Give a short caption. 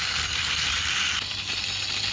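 Plastic wheels of a toy fighter jet rolling along a rough concrete ledge.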